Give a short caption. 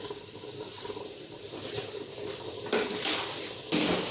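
Ground crayfish being shaken from a jar into a stainless steel pot of palm oil and meat and stirred in with a spoon, over a faint steady sizzle from the hot pot.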